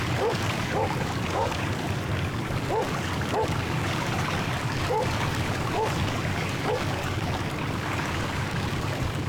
Soundscapes > Nature
waves in the bay - 12.25
Small waves lap against the shore of the Los Osos bay in the evening.
estuary, field-recording, water, waves